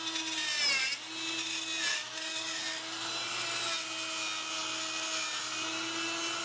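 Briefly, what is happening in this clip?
Bosch plunge router running at speed.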